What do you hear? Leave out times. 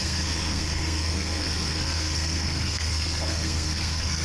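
Commercial gas wok burner running at full flame with a steady rush, under cabbage sizzling in a steel wok. The ladle rests in the pan without stirring, apart from a faint tick or two.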